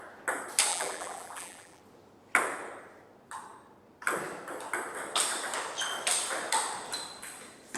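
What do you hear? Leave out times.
Table tennis ball clicking off the rackets and bouncing on the table in quick, irregular runs of sharp pings.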